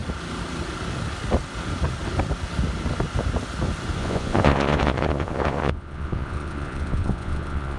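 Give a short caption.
Motorboat running steadily at speed, its engine humming at a constant pitch.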